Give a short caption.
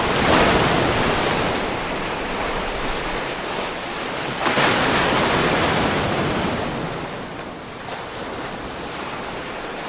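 Sea waves breaking and washing up against a shore of rock boulders, the surf swelling and fading in three surges.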